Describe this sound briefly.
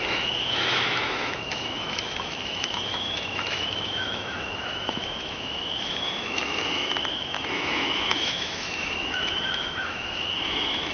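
An animal calling.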